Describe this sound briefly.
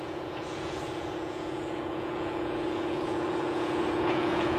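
Victorian Railways Diesel Electric Rail Motor approaching and passing: a steady engine drone that grows steadily louder as it nears.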